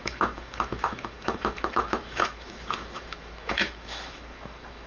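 Light clicks and taps of hands handling cardstock and a clear acrylic stamp block on a tabletop: a quick run of small ticks for the first two and a half seconds, then a couple more near four seconds.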